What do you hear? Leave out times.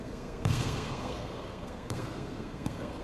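Basketball bouncing and banging on a hardwood gym court.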